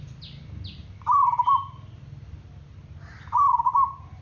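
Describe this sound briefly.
Zebra dove (merbok / perkutut) cooing its territorial 'tandang' call: six rolling runs of quick staccato coos.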